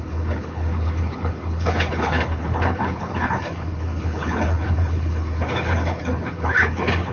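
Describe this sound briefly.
Komatsu PC210 LC tracked excavator at work: its diesel engine runs steadily under irregular clattering and scraping as the bucket drags through soil and rock.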